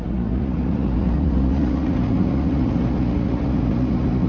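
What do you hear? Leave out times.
Dennis Dart SLF bus's engine cooling fan, heard from inside the saloon while the bus is moving.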